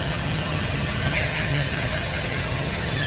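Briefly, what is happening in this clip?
Birds calling from the trees.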